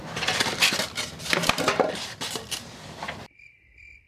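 Paper instruction sheets rustling and thin metal cabinet panels clattering as they are handled, with sharp knocks. About three and a half seconds in the sound cuts off abruptly to a quieter, steady high trill of crickets.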